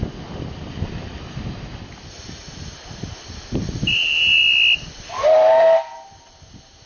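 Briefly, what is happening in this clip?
Bagnall 2-4-0 tank engine's steam whistle.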